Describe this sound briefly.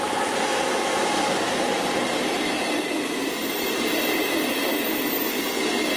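FS E464 electric locomotive and coaches passing on the line.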